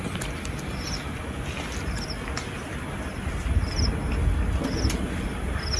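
Short high-pitched chirps from a small animal, repeating about once a second, over a low rumbling noise that grows louder about three and a half seconds in.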